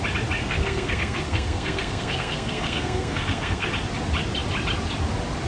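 Small birds chirping continually in quick clusters of short, high squeaky notes, over a low steady rumble.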